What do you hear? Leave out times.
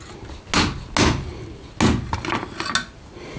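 Irregular sharp metallic strikes and clanks of a blacksmith's hammer and tools on the anvil and steel bar, working a hot-chisel cut through the bar.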